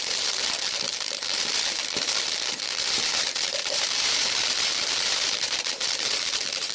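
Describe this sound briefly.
A Crackling King flower pot (anar) firework fountain burning: a steady rushing hiss of sparks, thick with rapid fine crackles.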